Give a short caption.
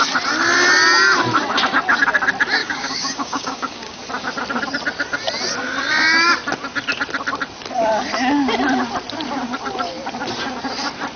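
Farmyard fowl, ducks and chickens among them, calling over and over.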